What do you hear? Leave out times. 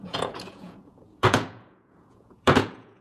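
Wood-carving gouge working a wooden molding.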